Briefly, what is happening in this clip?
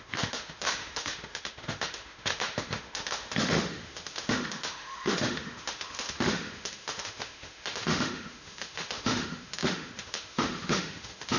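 Multi-shot firework barrage going off.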